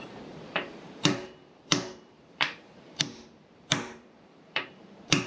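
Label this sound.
hammer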